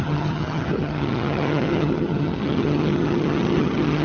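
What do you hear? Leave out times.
Road traffic passing close by, a steady mixed noise of vehicle engines and tyres.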